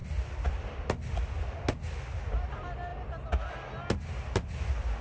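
Aerial fireworks shells bursting overhead: a series of sharp bangs, about five of them, roughly one a second with a short lull in the middle, over a steady low rumble.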